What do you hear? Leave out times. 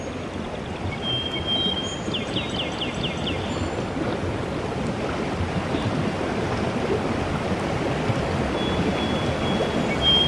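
Running-water ambience, like a stream, fading in gradually, with short high chirps at intervals, some broken into quick trills.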